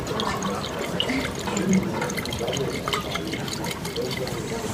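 Liquid sloshing in a glass Erlenmeyer flask being swirled by hand under a burette while titrant is run in, with small scattered ticks and drips.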